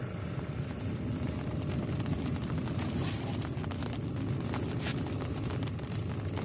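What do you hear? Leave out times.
Wind rumbling steadily on the microphone, with a thin steady high whine over it and a few faint clicks.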